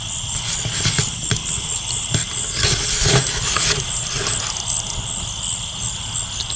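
Insects chirping steadily in the grass, with scattered soft knocks and rustles, a little louder about two and a half seconds in.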